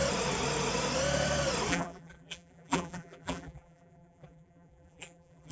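A Makita power drill boring wood with a 1-1/4 inch wood bit, its motor pitch wavering under load, then sagging and cutting out about two seconds in as the bit binds in the wood. A few sharp knocks follow, the loudest near the end.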